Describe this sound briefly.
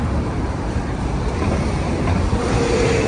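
Steady low rumble of city street traffic.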